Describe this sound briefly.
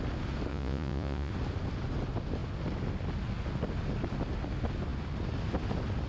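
Steady wind rush and low tyre-and-road rumble from a moving car, with wind buffeting the microphone.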